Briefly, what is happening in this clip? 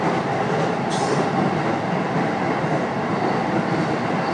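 Inside a JR Keiyo Line commuter train car running at speed: the steady rolling noise of wheels on rails.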